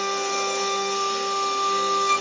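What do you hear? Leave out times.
CNC router spindle whining steadily as the bit cuts a solid-surface sheet, getting louder in several stretches as the cut load changes.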